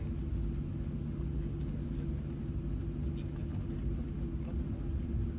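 Boeing 737-700 jet engines (CFM56-7B) running, heard inside the passenger cabin as a steady low rumble with a constant hum.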